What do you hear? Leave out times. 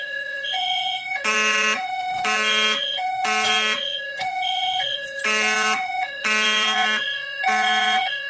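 Fire alarm horns, a Simplex mechanical horn and an Edwards (EST) Genesis horn-strobe, sounding together in alarm after a Simplex pull station is pulled.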